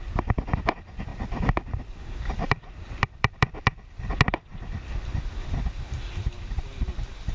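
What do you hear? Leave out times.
Wind buffeting the microphone of a camera riding on a moving bicycle.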